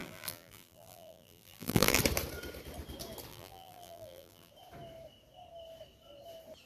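A pigeon takes off with a loud burst of wing flapping about one and a half seconds in. Short falling bird calls then repeat about once a second.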